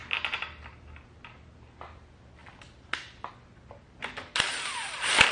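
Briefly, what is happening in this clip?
Light metallic clinks and knocks as parts are handled on the engine's timing end.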